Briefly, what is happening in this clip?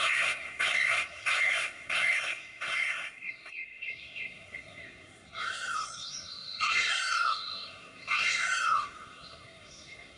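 Indian peafowl (peacocks) calling.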